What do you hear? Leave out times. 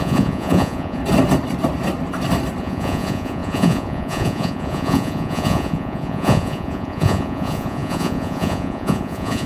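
Miele W5877 front-loading washing machine running, with a steady motor hum and irregular knocks and thuds as the drum turns.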